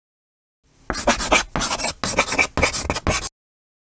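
Chalk scratching on a blackboard in a quick run of short strokes, starting about a second in and stopping shortly before the end, as if writing out a logo.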